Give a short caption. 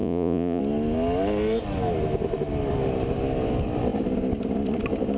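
Dirt bike engine under way on a trail, its pitch climbing and dropping again and again as the rider opens and shuts the throttle.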